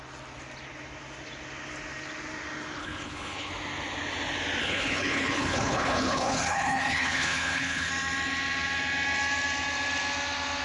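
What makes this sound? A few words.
vehicle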